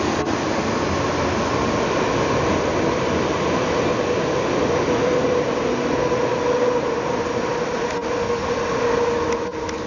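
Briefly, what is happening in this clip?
Euskotren series 200 electric train at the platform.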